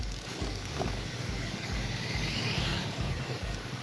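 A motor scooter running at road speed, heard from the rider's seat: a steady rush of engine, wind and road noise with a low throb repeating a few times a second.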